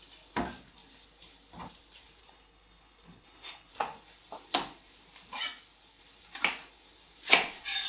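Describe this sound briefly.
Chef's knife chopping red pepper on an end-grain wooden cutting board.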